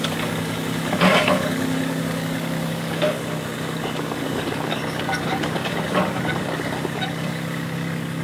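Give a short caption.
Yuchai YC15-7 mini excavator's diesel engine running steadily while the arm and bucket dig, with a few sharp clanks from the bucket and linkage.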